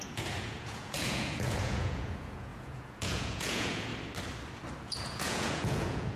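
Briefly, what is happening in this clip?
A volleyball being struck and passed on a hardwood gym court.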